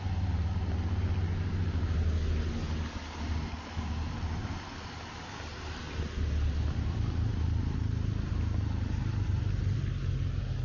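A motor vehicle's engine running close by over a steady hiss of rain. The engine hum fades in the middle and then comes back strong.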